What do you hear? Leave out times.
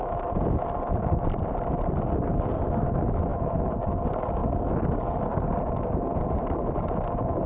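Road rumble and rattle of a bicycle rolling over asphalt, picked up by a camera mounted on the bike, with wind on the microphone and a steady hum underneath.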